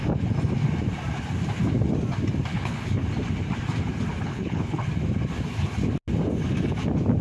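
Wind buffeting the microphone over the steady rumble of a moving passenger train, heard from its open door. The sound cuts out for an instant about five and a half seconds in.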